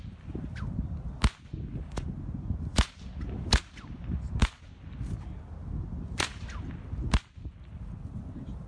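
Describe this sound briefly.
Bullwhips cracking over and over, including an 8-foot nylon paracord Indy-style bullwhip.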